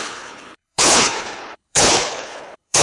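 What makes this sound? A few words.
gunfire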